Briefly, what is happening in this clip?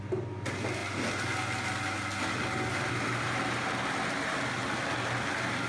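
Speidel electric onion grinder running with a steady motor hum.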